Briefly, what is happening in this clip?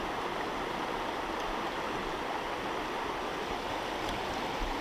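Shallow river water running over rocks, a steady rushing.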